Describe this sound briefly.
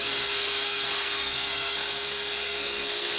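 Small table saw running, its circular blade cutting a wooden block with a steady whine that wavers a little in pitch.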